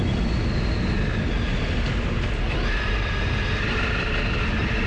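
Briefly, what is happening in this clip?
Honda CRF250 Rally's single-cylinder engine running steadily under way, its pitch drifting gently up and down with the throttle, mixed with wind rush and tyre noise on gravel.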